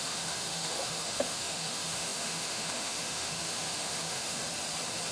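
Chuck shoulder steak searing in a hot frying pan: a steady sizzle, with one faint tick about one and a half seconds in.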